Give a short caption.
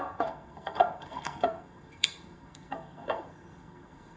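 Plastic measuring spoons on a ring clicking and clattering as they are handled, and a glass olive oil bottle clinking as it is picked up from the counter: a string of about a dozen light clicks and clinks.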